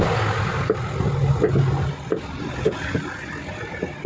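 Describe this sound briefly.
Kitchen knife slicing okra on a wooden chopping board.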